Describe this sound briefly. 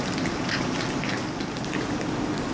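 Persian cats gnawing, licking and biting at a cooked turkey drumstick: a run of small clicking chews.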